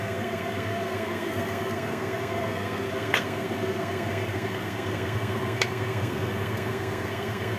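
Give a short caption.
A steady mechanical kitchen hum, like a motor or fan running, over soup simmering in a glass pot on a gas burner.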